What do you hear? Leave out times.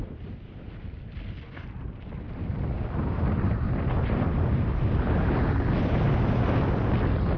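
Wind buffeting a helmet camera's microphone and mountain-bike tyres rattling over a loose dirt and gravel trail on a fast descent, the noise swelling as speed builds.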